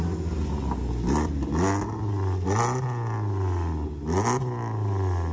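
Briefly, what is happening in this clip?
Volkswagen Vento with a loud exhaust being revved while stationary: the engine note rises and falls in several quick blips, with sharp cracks at the top of some revs.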